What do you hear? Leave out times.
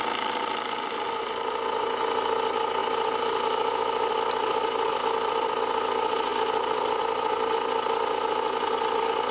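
Doll toy stationary steam engine running steadily on live steam.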